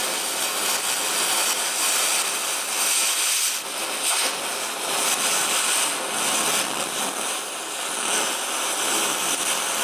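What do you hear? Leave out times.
TIG welding arc on aluminum run on DC electrode positive with high-frequency start, a steady crackling hiss.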